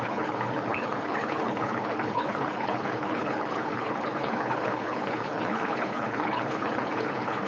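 Fish and broccoli curry simmering in a frying pan, its gravy bubbling steadily with small pops.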